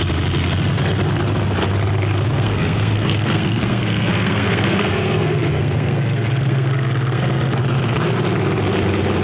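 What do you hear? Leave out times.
Demolition derby car engine running loudly as the car drives slowly past.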